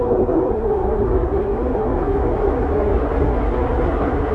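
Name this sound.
jet engine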